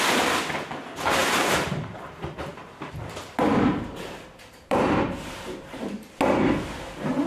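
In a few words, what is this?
tar paper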